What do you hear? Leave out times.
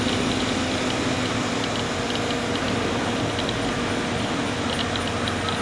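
Boeing 777's jet engines running steadily as the airliner rolls down the runway after touchdown: a continuous rumble and hiss with a faint steady hum.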